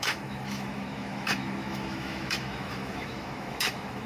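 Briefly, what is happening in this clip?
Garden hoe chopping into and turning over a pile of soil mix on a plastic sack.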